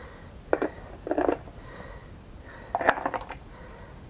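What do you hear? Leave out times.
Sharp plastic clicks and small clinks of AA batteries being handled and fitted into a toy quadcopter's handheld radio transmitter.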